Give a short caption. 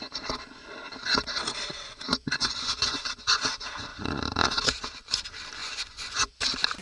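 Dry scrub scraping and crackling against a helmet-mounted camera.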